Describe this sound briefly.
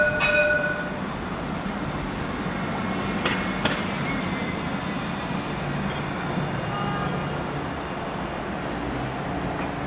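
Alstom Citadis 302 tram approaching and pulling into the stop.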